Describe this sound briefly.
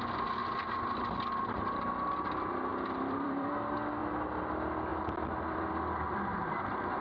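Rover SD1 rally car's V8 engine heard from inside the cabin at speed, its revs rising and falling, over steady road and tyre noise.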